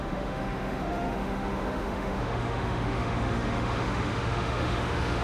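Light aircraft's engine and propeller running steadily in flight, heard from inside the cabin as a constant noisy drone. A steady low hum in it grows stronger about two seconds in.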